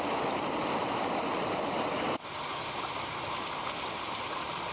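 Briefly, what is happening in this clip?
Whitewater of a boulder-strewn mountain creek rushing steadily.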